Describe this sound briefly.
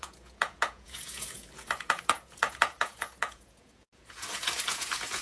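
Handmade paper and cardboard dragon puppets' jaws being snapped open and shut in runs of quick clacks, with crinkling of the taped paper.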